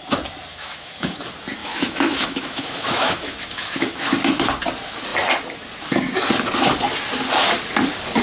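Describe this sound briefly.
Repeated dull knocks of a wooden rammer tamping the contents down inside a cardboard firework casing, mixed with the clatter of small pieces being handled and dropped into the tube.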